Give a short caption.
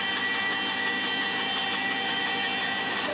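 Bandsaw running and cutting through a small purpleheart pen blank.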